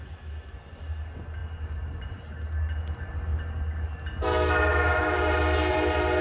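CSX diesel freight locomotive's air horn starts a long, loud, steady blast about two-thirds of the way in as the train approaches the grade crossing, over a low rumble.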